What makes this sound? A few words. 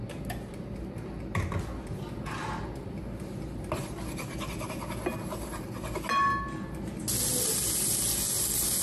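frying pan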